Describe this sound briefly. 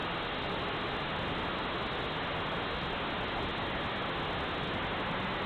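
HeliMax 230 Si quadcopter's motors and propellers heard from its own onboard camera: a loud, steady rushing noise with a faint hum that shifts slightly in pitch as the drone manoeuvres.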